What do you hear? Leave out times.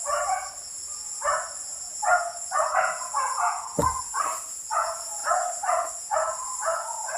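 Steady high insect drone.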